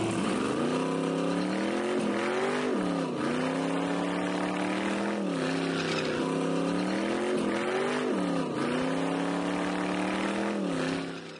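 Car engine held at high revs during a burnout, its pitch steady but briefly dipping and recovering several times; it fades out near the end.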